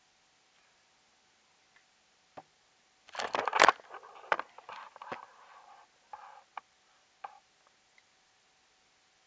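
Handling noise: a light knock, then a loud rustling clatter about three and a half seconds in as the camera is moved, followed by a couple of seconds of scraping and a few single clicks.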